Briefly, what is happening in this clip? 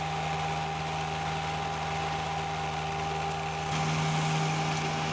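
Berti E-Trail remote-controlled tracked flail mulcher running steadily as it mulches grass and brush.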